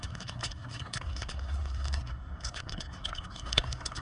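Hand ratchet with a T25 Torx bit clicking in quick, uneven runs as it backs out the screws holding a MAP sensor to a throttle body, with one sharper click near the end.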